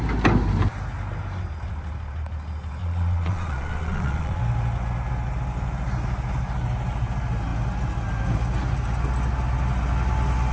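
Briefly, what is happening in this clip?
A Doosan wheeled excavator's diesel engine runs steadily as the machine works.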